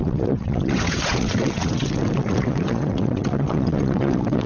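Small boat's motor running steadily with wind buffeting the microphone, and water splashing about a second in as fish thrash in a landing net held at the waterline.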